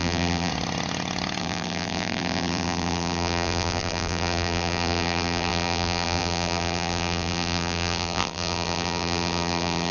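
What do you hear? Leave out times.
Custom chopper motorcycle's engine running as it rides alongside, its pitch climbing with the throttle.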